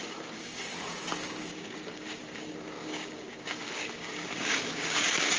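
Horses' hooves crunching and rustling through dry fallen leaves, faint at first and louder with sharper crackles near the end.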